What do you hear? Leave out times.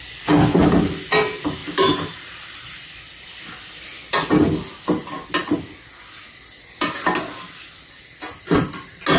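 A metal skimmer scraping and clinking against a steel frying pan as deep-fried onions are lifted out of hot oil, in irregular clatters.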